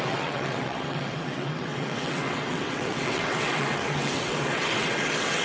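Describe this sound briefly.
A business jet's rear-mounted jet engines run at low taxi power, a steady loud rush with high whistling whine.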